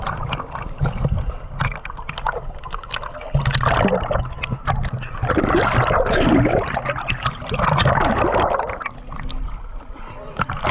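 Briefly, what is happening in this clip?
River water splashing and gurgling right against the microphone as the camera rides at the surface, in uneven surges.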